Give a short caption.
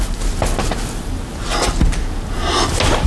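Small metal objects jangling and clicking in irregular short rattles.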